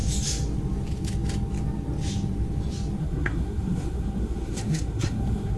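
Serrated knife slicing through fresh okra pods held in the hand: a series of short, crisp cuts at irregular intervals, over a steady low background hum.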